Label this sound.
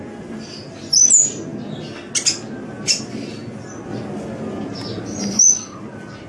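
bird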